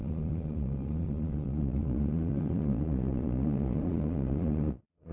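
Steady low rumble inside an airliner cabin on the ground at night, the jet engines running. It cuts out briefly near the end and gives way to a similar steady cabin rumble with a low hum.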